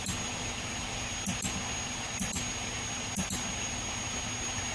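Computer mouse button clicking faintly four times, roughly a second apart, each a quick pair of clicks.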